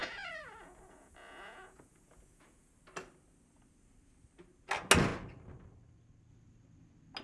Sound effects > Objects / House appliances
Creaking glass door opening and closing, Door being rattled aggressively. Recorded with a ZOOM H6 and a Sennheiser MKE 600 Shotgun Microphone. Go Create!!!